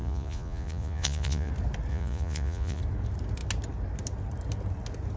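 Wood fire burning, with scattered sharp crackles and pops over a steady low rumble; the loudest snap comes about one and a half seconds in.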